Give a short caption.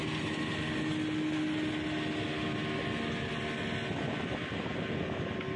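A boat engine humming steadily over wind and water noise.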